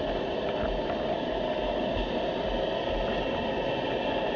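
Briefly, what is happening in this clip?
Steady underwater noise picked up by a camera in a waterproof housing: a muffled hiss with a low drone.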